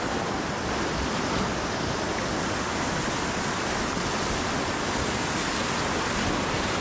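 White-water river rapids churning around an inflatable raft: a steady, even rush of water.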